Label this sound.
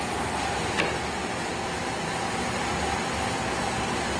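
machine hum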